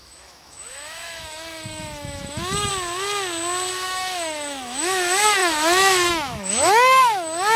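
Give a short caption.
Motor and propeller of a HobbyKing Mad Bird EPP delta-wing RC plane whining while it hangs nose-up in a hover, the pitch swinging up and down all the time with the throttle.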